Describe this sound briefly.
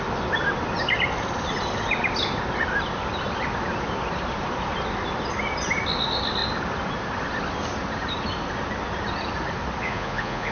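Birds calling sparsely over a steady outdoor hiss: short high chirps now and then, and one brief rapid trill late on.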